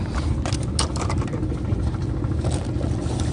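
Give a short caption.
Steady low outdoor rumble.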